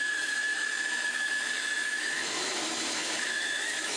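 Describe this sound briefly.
Shopsmith 11-inch bandsaw running with a dust collector.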